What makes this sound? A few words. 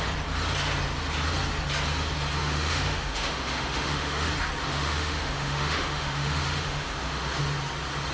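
jeep engine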